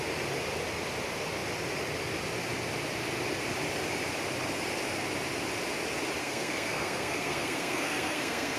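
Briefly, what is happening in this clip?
Fast-flowing river rushing over rocky rapids: a steady, unbroken noise of water.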